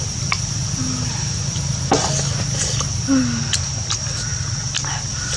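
Mouth sounds of a person eating fried chicken by hand: a few sharp clicks and smacks, the loudest about two seconds in, over a steady high whine and a low hum.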